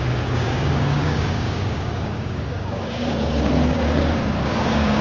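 Engine of a 4x4 SUV running steadily as it drives through a flooded, muddy creek, with water rushing and splashing around the wheels. The engine note changes about three seconds in.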